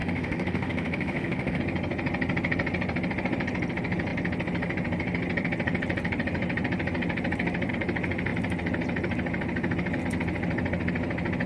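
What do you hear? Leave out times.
An engine running steadily, a constant low drone that does not change.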